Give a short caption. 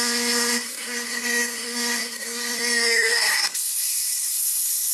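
Angle grinder grinding down the steel of an old Craftsman ratchet held in a vise.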